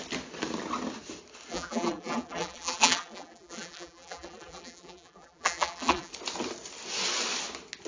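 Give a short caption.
Cardboard shipping box being opened by hand: packing tape slit and ripped, cardboard flaps scraping and creaking, in irregular clicks, tears and rustles.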